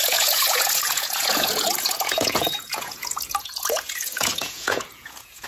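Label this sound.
pool water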